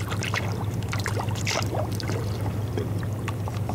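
Sea kayak paddles dipping and water trickling and splashing off the blades in light, irregular strokes, over a steady low hum.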